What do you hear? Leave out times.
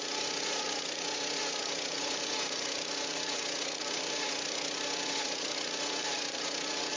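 Small gas engine of a log peeler running steadily at an even high speed while it strips bark from a turning log.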